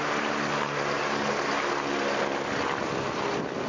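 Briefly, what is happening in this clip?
An engine running steadily: a pitched drone over a rushing noise.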